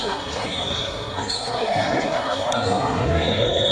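A volleyball bounced on a hardwood gym floor a few times ahead of a serve, each bounce a short sharp impact, with players' voices echoing in the large hall.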